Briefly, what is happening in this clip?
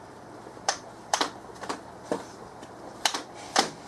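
Bristle brush dabbing oil paint onto a canvas: irregular sharp taps, a few faint ones first.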